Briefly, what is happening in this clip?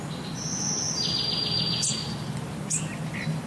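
Birdsong.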